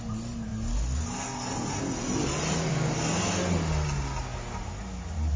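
Lada Niva engine revving up and down under load as the car tries to climb a step on a muddy track, with a rush of noise in the middle; the car is stuck and can't get over the step.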